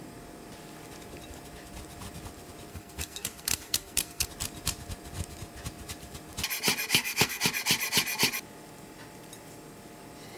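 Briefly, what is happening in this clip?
Parmesan cheese being grated: two runs of quick rasping strokes.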